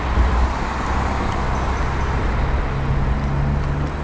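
Steady wind rush and rumble of bicycle tyres on paving while riding an e-bike, with a low steady hum coming up over the last second and a half.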